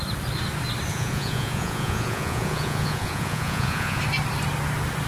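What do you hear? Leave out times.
A steady low hum under faint outdoor background noise.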